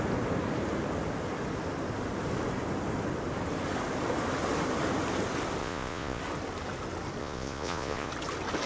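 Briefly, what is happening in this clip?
Wind buffeting the microphone over choppy sea, with a small fishing boat's engine running as it motors into the harbour.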